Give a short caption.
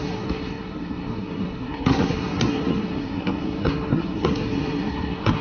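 Fireworks bursting.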